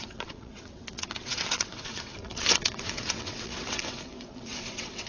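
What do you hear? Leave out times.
SunChips bag crinkling, with irregular crackles as it is handled and opened.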